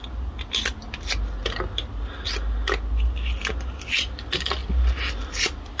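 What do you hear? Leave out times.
White plastic insulating pieces being picked and pulled by hand out of the slots of a refrigerator compressor motor's steel stator core. Faint, irregular clicks and scratches of plastic against the steel laminations.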